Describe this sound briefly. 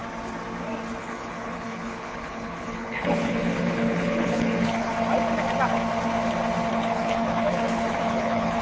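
Cold-press screw oil expeller running steadily while crushing ajwain (carom) seed: a constant mechanical hum with several held tones.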